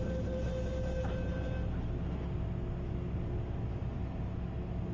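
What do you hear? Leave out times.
MTR M-train doors closing.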